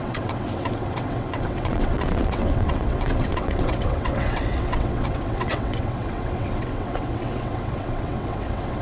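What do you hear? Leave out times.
Cabin noise of a Jeep driving: a steady low rumble at road speed eases as it slows onto a gravel lot, with scattered clicks and rattles.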